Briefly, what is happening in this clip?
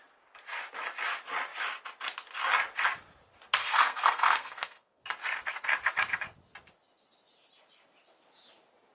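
Scratchy rubbing and scraping of wood on plywood as a thin wooden batten is pressed and slid along a row of nails to fair the rudder's outline.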